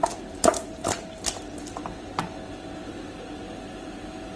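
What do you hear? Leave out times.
Marinated chicken pieces handled in a stainless steel bowl: wet squelching with sharp clicks and knocks against the metal, over a steady hum.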